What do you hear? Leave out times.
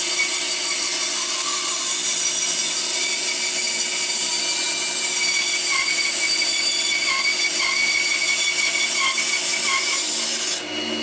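Bandsaw running and cutting through a glued-up oak block, trimming a mallet head flush. A steady motor hum sits under the noise of the blade in the wood.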